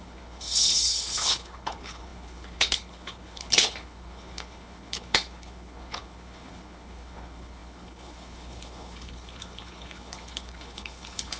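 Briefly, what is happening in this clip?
Bottle of Coke Zero twisted open.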